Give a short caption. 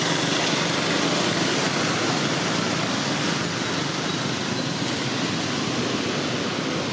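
A small engine running steadily, a constant drone with a hiss over it.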